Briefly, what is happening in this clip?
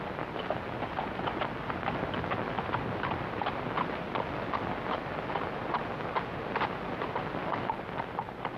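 Horse's hooves clip-clopping on a dirt track.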